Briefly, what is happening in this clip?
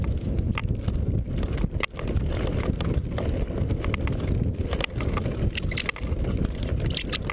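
Mountain bike descending a dirt singletrack at speed: a steady low rumble of wind on the microphone and tyres on dirt.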